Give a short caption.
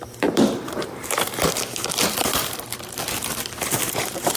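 Clear plastic shrink wrap crinkling and tearing as it is stripped off a cardboard trading-card blaster box, in an irregular string of crackles and rips.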